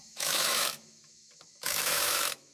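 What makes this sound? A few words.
cordless drill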